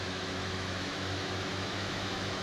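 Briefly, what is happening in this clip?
Daihatsu Feroza winching itself forward out of mud: a steady mechanical drone from the vehicle's running engine and winch.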